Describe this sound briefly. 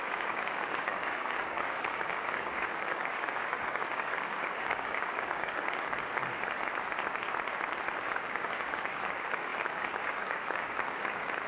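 Sustained applause from a large seated audience.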